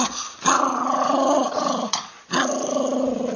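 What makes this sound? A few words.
dog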